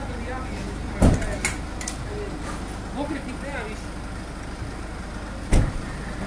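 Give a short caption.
A vehicle engine running at idle under background voices.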